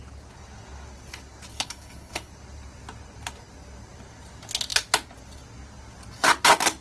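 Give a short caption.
Irregular sharp clicks and taps of a small knife and hands on a clear plastic tub, some coming in quick clusters, over a steady low hum.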